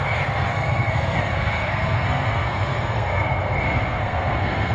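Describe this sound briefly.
Airbus A319-112's CFM56-5B turbofan engines spooling up to takeoff thrust.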